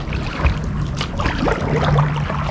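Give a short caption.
Kayak paddle strokes in shallow water, with water trickling and dripping off the blade and a couple of sharp knocks.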